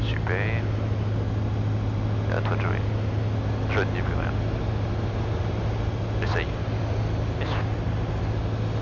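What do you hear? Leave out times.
Robin DR400 light aircraft's piston engine and propeller droning steadily in the cockpit in flight, one even low hum with no change in power.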